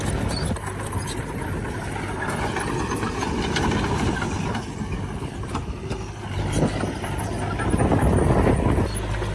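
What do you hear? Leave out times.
Heavy diesel earthmoving machinery, a bulldozer and dump trucks, running with a steady low engine drone and several louder surges as they work soil.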